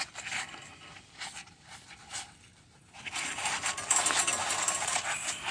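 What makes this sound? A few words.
sponge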